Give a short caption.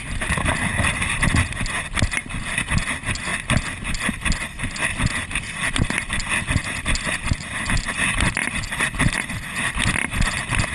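Footfalls of a person running or hiking fast down a dirt trail, picked up through a chest-mounted GoPro Hero 2 that jostles with each step.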